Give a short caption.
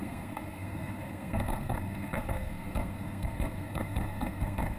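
Cockpit noise of an ASK-21 glider on aerotow: steady airflow rushing past the canopy with the tow plane's engine running faintly ahead, and frequent sharp clicks and knocks from the airframe.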